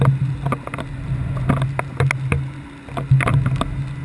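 Underwater sound picked up by a GoPro in its housing on a homemade deep-drop rig: a steady low hum with irregular sharp clicks and knocks.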